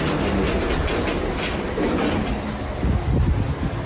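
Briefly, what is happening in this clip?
1985 Mitsubishi Electric passenger lift: the car's sliding doors closing.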